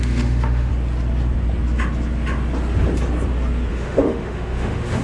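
Fishing boat's engine running with a steady low hum under wind and sea noise, with a few scattered clicks and knocks.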